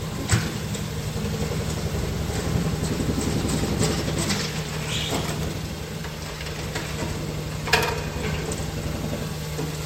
Soundscapes > Urban
recorded from an open window near a construction site in Germany